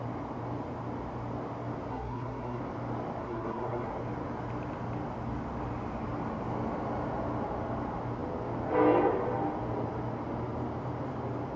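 A vehicle air horn sounds one short, loud blast about eight and a half seconds in, over a steady background hum.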